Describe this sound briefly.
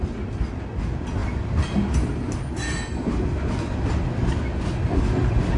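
Freight train of loaded refrigerated boxcars rolling past at a grade crossing, a steady low rumble and clatter of steel wheels on the rails.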